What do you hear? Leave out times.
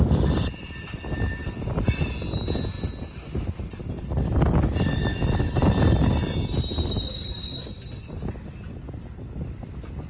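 Freight cars rolling past with their wheels squealing.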